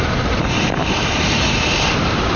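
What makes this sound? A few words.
wind noise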